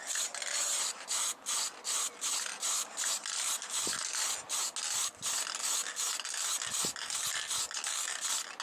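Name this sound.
spray paint can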